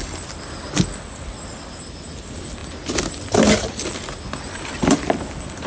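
Footsteps and knocks on a plywood treehouse deck: a few scattered soft steps, the loudest nearly three and a half seconds in.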